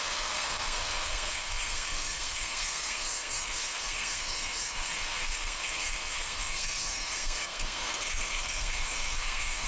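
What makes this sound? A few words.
angle grinder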